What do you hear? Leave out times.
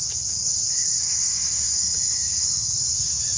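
A steady, high-pitched insect chorus drones without a break, over a low background rumble.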